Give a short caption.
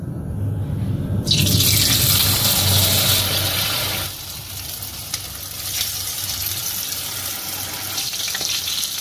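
Batter-coated banana-flower pieces dropped into hot oil in a kadai.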